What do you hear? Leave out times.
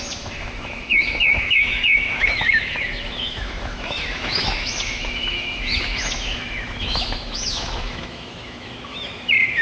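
Birds chirping and calling outdoors.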